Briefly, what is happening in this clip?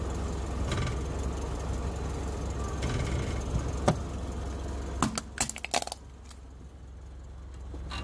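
A car's engine runs as its tyre rolls slowly over plastic objects, a flashlight and toy binoculars.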